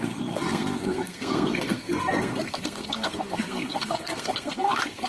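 Domestic pig grunting while it eats slop from a trough, with wet slurping and chomping clicks from about two and a half seconds in.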